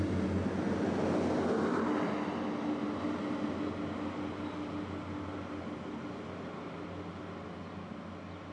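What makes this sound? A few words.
train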